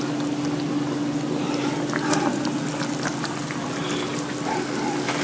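Egg drop soup simmering in a frying pan on a stove: faint, irregular bubbling and small ticks over a steady low hum.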